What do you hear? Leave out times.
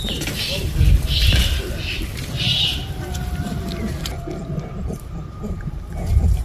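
Vervet monkeys calling at feeding time.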